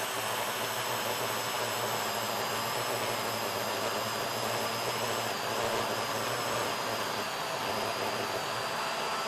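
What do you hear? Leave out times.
DeWalt FlexVolt battery chainsaw with a ripping chain cutting lengthwise along the grain of a hard Australian bloodwood log, running steadily under load. The motor's high whine dips in pitch a few times as the cut goes on.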